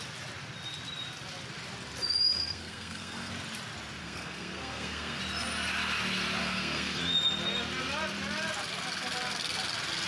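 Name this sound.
street noise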